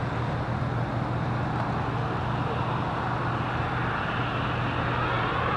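Steady low hum of an idling vehicle engine, with a faint rising whine coming in near the end.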